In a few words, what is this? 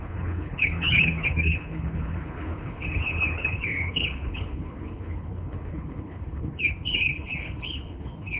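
bird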